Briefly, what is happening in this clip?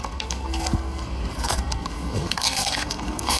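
Golden retriever biting and chewing a raw head of broccoli: a run of crisp crunches.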